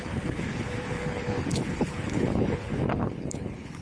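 Wind buffeting the microphone: a loud, uneven low rumble that swells in the second half, with a few brief clicks.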